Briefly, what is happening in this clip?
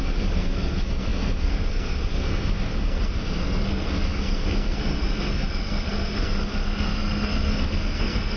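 Diesel bus engine running at road speed, heard from inside the driver's cabin.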